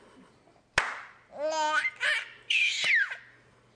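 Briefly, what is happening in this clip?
Four-month-old baby laughing in three squealing bursts, the last one sliding down in pitch.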